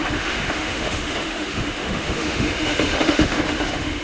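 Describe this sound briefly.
Steady rolling rumble and rattle of a mountain bike being ridden, with wind buffeting the microphone.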